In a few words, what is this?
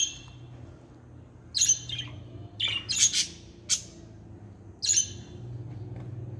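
budgerigar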